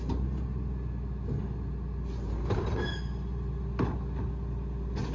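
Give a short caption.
Labrie Expert side-loading garbage truck idling steadily, with a series of sharp metal clangs and bangs as a trash cart is emptied into the hopper.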